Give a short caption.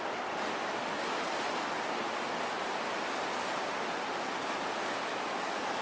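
Whitewater river rapids rushing: a steady, dense roar of water.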